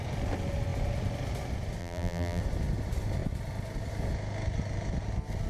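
Motorcycle engine running at a steady pace while riding, with wind rushing over the microphone.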